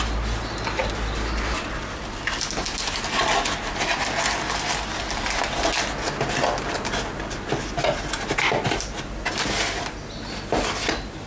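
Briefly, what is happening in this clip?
Food and molded pulp lunch boxes being handled as lunch is packed: irregular rustling with soft taps and clicks.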